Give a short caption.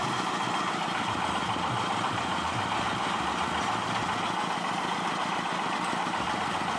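Steady machinery noise of a mobile belt conveyor running with its engine while loading sand into a truck.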